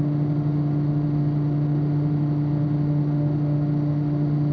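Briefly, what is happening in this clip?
Steady hum of an electrical appliance: a strong low drone with an even hiss above it, unchanging throughout.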